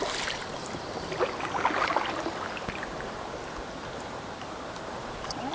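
Water splashing and lapping around a canoe as a hooked smallmouth bass fights at the surface, in irregular bursts.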